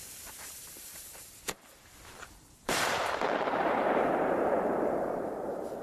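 Two firecrackers going off: a sharp bang about one and a half seconds in, then a much louder bang about a second later whose echo rolls back off the surrounding hills and fades over about three seconds.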